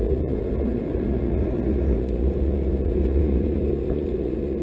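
Renault Mégane 3 RS Cup's turbocharged four-cylinder engine running low and steady as the car creeps forward at low speed, heard from inside the cabin as a deep, even drone.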